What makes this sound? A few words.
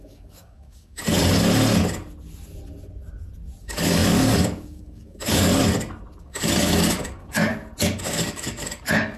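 sewing machine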